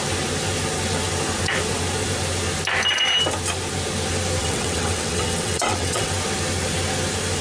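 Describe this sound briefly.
Hamburg steak patties frying in a frying pan weighed down under a pie plate: a steady low sizzle with a few sharp pops and clicks.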